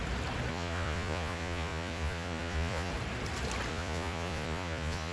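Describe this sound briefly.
Shallow creek water running fast over stones: a steady rush of flowing water.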